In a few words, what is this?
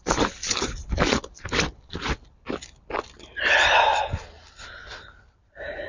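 handling noise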